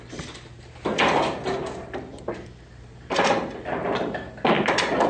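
Pool balls knocking and rattling on a pool table in a run of sudden clacks. The sharpest, about three-quarters of the way through, fits the cue ball being shot into the racked cluster and scattering it.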